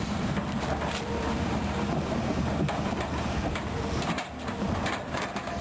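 Volvo EC210B excavator's diesel engine running steadily under digging load as the bucket works wet mud, with a few brief knocks from the bucket and boom.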